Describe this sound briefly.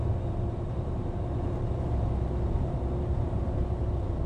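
Steady low drone of a semi truck's diesel engine and road noise, heard from inside the moving cab.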